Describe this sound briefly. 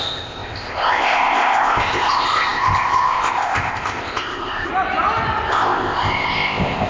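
Spectators and players talking and shouting in a gym over a basketball bouncing on the hardwood court, with the echo of a large hall.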